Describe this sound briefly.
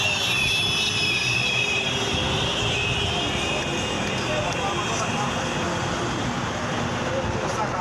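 Busy street noise: many voices mixed with motorcycle engines and traffic.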